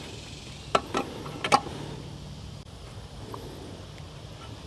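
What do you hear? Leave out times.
Light scattered clicks and taps from a pencil and small hand tools being handled and set down on a wooden timber.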